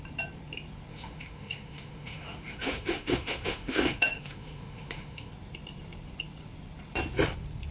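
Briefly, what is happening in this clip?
Wooden chopsticks tapping and scraping against a porcelain noodle bowl as noodles are shovelled from it, in three short clusters of clicks with a few bright ringing clinks.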